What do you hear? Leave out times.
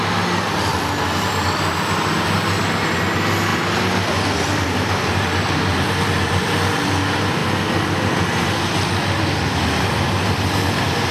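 Caterpillar 657 twin-engine wheel tractor-scrapers' diesel engines running under work, a steady heavy drone.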